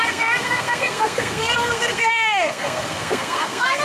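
Voices talking and calling out over a steady rush of water flowing over a small weir, with one long falling call a little past halfway.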